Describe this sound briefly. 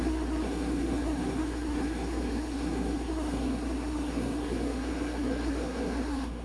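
Nescafé Dolce Gusto Genio S capsule coffee machine brewing: after a steady low hum.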